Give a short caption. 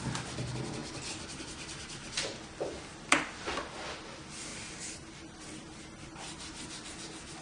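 Wax crayon scribbling back and forth on paper, a fast scratchy rubbing, with a few sharp clicks and one soft low bump along the way.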